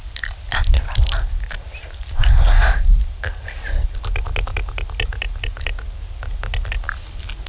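Close-miked wet mouth sounds: tongue and lip clicks and smacks, with a quick run of small clicks a little past the middle and a louder breathy burst around three seconds in.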